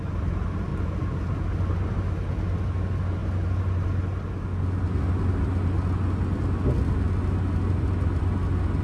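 Pickup truck cruising at highway speed, heard from inside the cab: a steady low drone with road and wind noise that stops shortly before the end.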